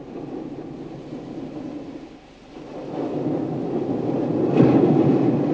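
Underwater rumble of a scuba diver's exhaled bubbles, swelling about halfway through and peaking near the end.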